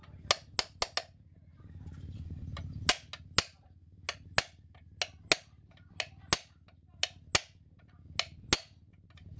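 Hammer striking a rivet punch to set the rivets of a new lining on a truck's drum-brake shoe, done by hand in place of a rivet press. Sharp metallic blows, mostly in quick pairs, about eighteen in all.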